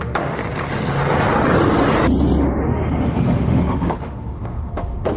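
Skateboard wheels rolling on asphalt, with sharp clacks of the board on the ground: a small one just after the start, the loudest about four seconds in, and two more about a second later.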